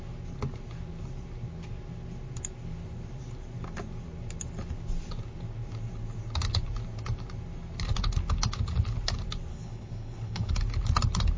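Computer keyboard typing: scattered keystrokes and clicks that come in denser bursts in the second half, over a steady low hum.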